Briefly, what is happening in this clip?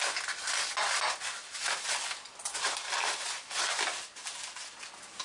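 Bubble-wrap and plastic packaging being cut and pulled open, crinkling and rustling with irregular sharp crackles.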